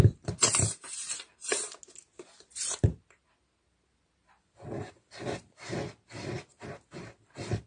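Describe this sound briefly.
Craft paper and card being handled, with scattered rustles, scrapes and taps.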